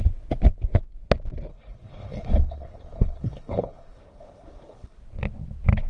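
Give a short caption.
Muffled underwater sound through a camera's waterproof housing: low rumbling and gurgling water.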